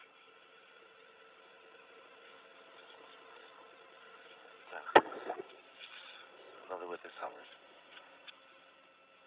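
Steady background hum and hiss aboard the International Space Station, carried over the station's audio feed. A sharp click comes about five seconds in, and a few faint words follow shortly after.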